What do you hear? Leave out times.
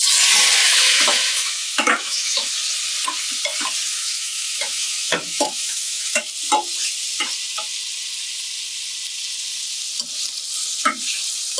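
Garlic, onion and ginger sizzling in hot oil in a stainless steel pot, stirred with a metal spoon that clicks and scrapes against the pot many times.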